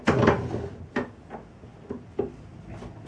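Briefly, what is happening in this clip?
Clicks and knocks as a brass part is fitted into a lathe's three-jaw chuck and tightened.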